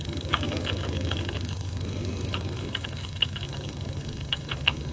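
Computer keyboard typing in quick, irregular runs of keystrokes, heard over a phone line with a steady low hum underneath: a case name being keyed into a search.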